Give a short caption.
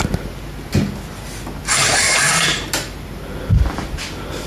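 Automatic cigarette-filling machine (a converted Powermatic 3 Plus) working through its cycle.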